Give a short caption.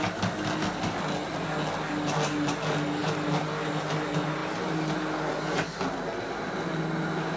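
Electric hand blender running in a stainless steel pot, puréeing hot carrot and coriander soup, with a steady motor hum.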